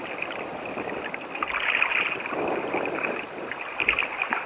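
Small sea waves lapping and slapping against a kayak's hull, a steady watery wash with scattered small splashes.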